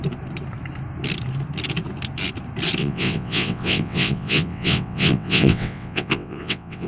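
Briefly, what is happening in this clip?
Socket ratchet wrench clicking as it turns a driver's-seat mounting bolt back in, in runs of quick regular clicks broken by a few short pauses.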